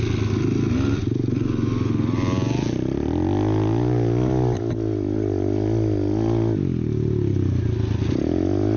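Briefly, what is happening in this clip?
Apollo RFZ 125cc pit bike's single-cylinder four-stroke engine running under load while riding a trail, the revs rising and falling again and again as the throttle is worked.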